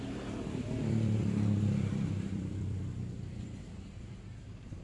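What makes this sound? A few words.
diesel engine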